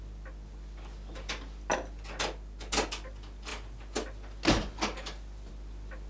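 Small objects being handled and set down on a wooden table: about seven or eight irregular sharp clicks and knocks, the loudest about four and a half seconds in, over a steady low hum.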